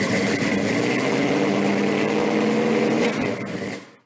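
Car engine running steadily with a deep rumble, then fading out to silence about four seconds in.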